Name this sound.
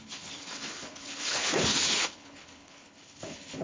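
plastic wrap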